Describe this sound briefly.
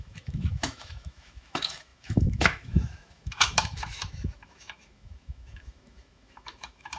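Clicks and knocks of a Kärcher K7 pressure washer's mains plug being pulled out of a wall socket and pushed back in, power-cycling the machine to reset its lost connection with the handle.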